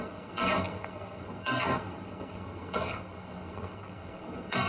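A spatula stirring cooked bottle gourd in a metal pan, scraping against the pan's side and bottom in five short strokes spaced unevenly about a second apart.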